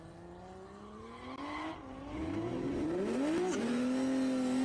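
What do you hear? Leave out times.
Drag car doing a burnout: the engine revs hard with the tyres squealing.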